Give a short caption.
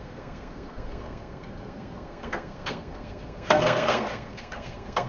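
Sheet-metal back panel and bottom pan of a small electric kiln being moved and pivoted aside by hand: scattered light clicks and rubs.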